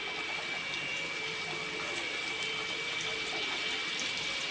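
Small pani poori dough discs deep-frying in well-heated oil: a steady sizzle with faint scattered crackles.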